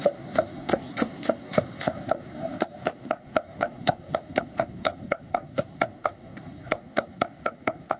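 Knife chopping garlic cloves on a round wooden chopping block: a steady run of sharp knocks, about three a second.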